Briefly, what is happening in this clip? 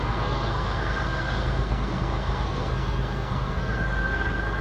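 CSX double-stack freight train rumbling steadily as its last cars roll away around a curve, slowly fading.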